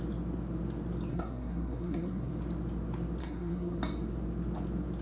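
Metal fork clinking and scraping against a dinner plate: several scattered sharp clinks, the loudest at the very start and about four seconds in, over a steady low hum.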